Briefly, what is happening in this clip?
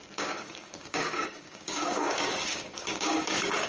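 A ladle knocking and scraping against an aluminium kadai as semolina (rava) is stirred while it cooks in pineapple juice and water.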